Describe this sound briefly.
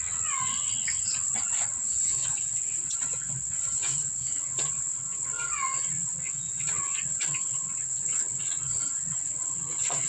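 Steady high-pitched insect drone.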